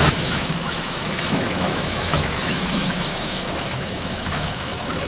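Boat's outboard motor running, under a steady hiss of wind and sea.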